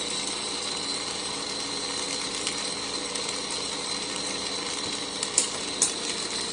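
Steady hiss of a Carlisle CC glassworking torch's flame burning, with two light clicks about five and a half seconds in.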